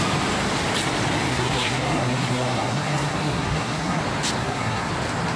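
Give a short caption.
Steady hum of motor traffic with a low engine drone, and a few faint sharp clicks.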